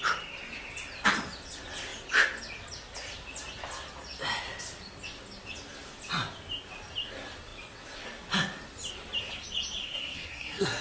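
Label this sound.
songbird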